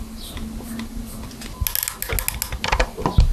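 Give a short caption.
A quick run of small, sharp metallic clicks as tiny watch parts are handled at the watchmaker's lathe collet.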